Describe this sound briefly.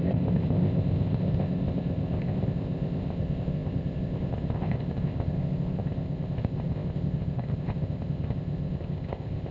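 ATV engine running steadily as the quad rides a rough dirt trail, heard close up from the machine carrying the camera, with a rattle of small knocks from the rough ground.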